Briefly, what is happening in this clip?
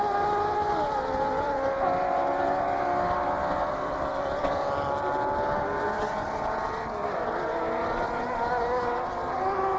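Racing car engines running at speed on a banked oval, several engines overlapping, their pitch sliding up and down as cars pass and dropping sharply a few times. The sound breaks off abruptly several times.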